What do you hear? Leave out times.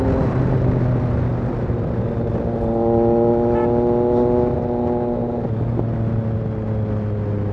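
Triumph Street Triple RS 765's three-cylinder engine through an SC Project S1 exhaust, heard from the saddle while riding.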